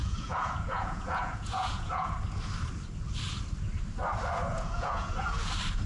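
A dog barking in two runs of quick, repeated barks, the first about half a second in and the second about four seconds in, over a steady low rumble.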